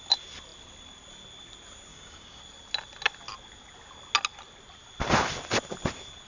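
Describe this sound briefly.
Snail shells clicking against each other and against a plastic basket as they are picked up and dropped in: a few light clicks.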